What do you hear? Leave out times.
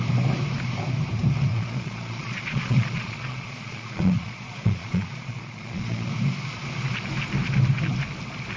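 Water rushing and splashing along the hull of a J/24 sailboat running downwind at about 7 knots, with irregular low surges from wind buffeting the microphone.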